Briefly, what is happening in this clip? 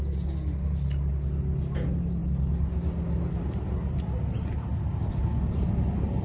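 Mouth sounds of a person eating: chewing, lip smacks and sharp little clicks scattered through, over a steady low hum.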